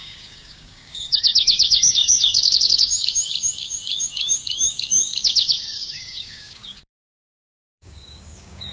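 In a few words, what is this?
songbirds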